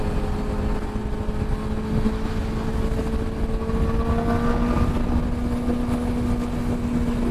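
Suzuki GSX-R sportbike cruising at highway speed: a steady engine hum under heavy wind and road noise at the bike-mounted camera, the engine note creeping up slightly about halfway through.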